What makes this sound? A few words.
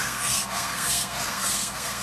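pencil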